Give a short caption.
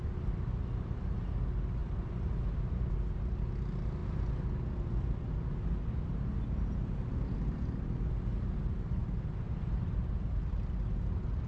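Steady low rumble of wind buffeting the microphone on an open jetty, with a faint steady hum underneath.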